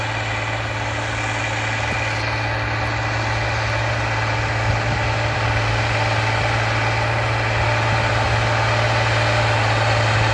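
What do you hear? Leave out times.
IMT 5136 Turbo tractor's diesel engine running steadily under load while pulling a disc harrow. It grows steadily louder as the tractor comes closer.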